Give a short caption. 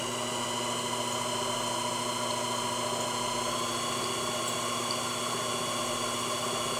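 Brushed washing-machine motor running at high speed, driving a three-phase induction motor used as a generator through a V-belt while it charges a battery: a steady hum under a whine whose pitch creeps slowly upward.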